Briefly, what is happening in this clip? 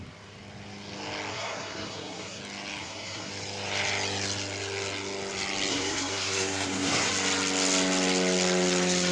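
Piper PA-44-180 Seminole's twin Lycoming four-cylinder engines and propellers at climb power as the plane passes overhead after takeoff.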